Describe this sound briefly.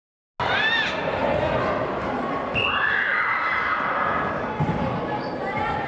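High-pitched voices of girls and spectators calling out and chattering, echoing in a gymnasium during volleyball play.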